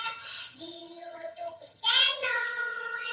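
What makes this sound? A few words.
child singing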